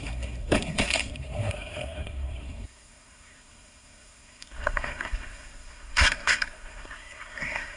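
Shotgun fired twice in quick succession, two sharp, very loud cracks about a quarter second apart, a little under half a second in. After a break, two more quick shotgun cracks, somewhat fainter, come a little past the middle.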